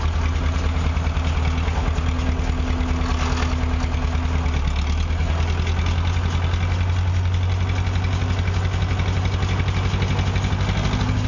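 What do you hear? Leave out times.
Farm tractor engine running steadily while it drives a round baler that is forming a bale.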